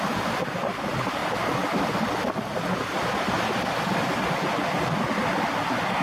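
Steady rushing noise of wind buffeting the microphone and choppy sea water, with a passing Boeing Jetfoil ferry's machinery running underneath it.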